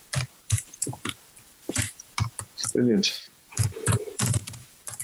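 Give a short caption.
Computer keyboard typing: faint, irregular key clicks as an email address is typed.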